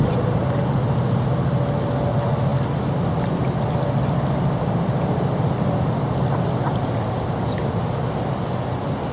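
A steady low rumble of outdoor background noise, even throughout, with a faint short high chirp about seven and a half seconds in.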